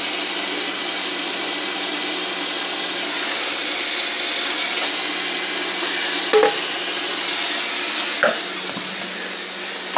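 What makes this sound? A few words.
frying pan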